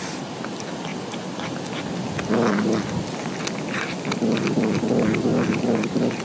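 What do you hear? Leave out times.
Cat chewing on a rat it caught, biting and crunching with many short irregular clicks.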